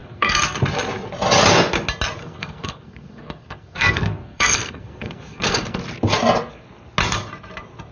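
Steel and friction clutch plates being dropped one by one into a TH400 direct clutch drum, clinking against each other and the steel drum, about one clink a second.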